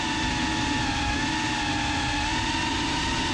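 FPV quadcopter's brushless motors and propellers whining steadily, the pitch dipping and rising slightly with throttle, heard from the camera riding on the drone, with a rushing rumble of wind and prop wash underneath.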